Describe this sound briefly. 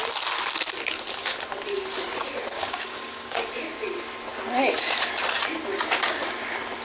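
Thin plastic bag crinkling and rustling as a box is worked out of it by hand.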